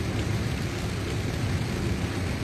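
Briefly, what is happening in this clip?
Heavy rain beating on the windscreen and roof of a moving vehicle, heard from inside the cab as a steady dense hiss over road noise.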